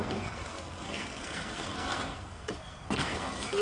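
BMX bike tyres rolling over a concrete skatepark bowl, with a sharp clack about three seconds in; a voice starts just before the end.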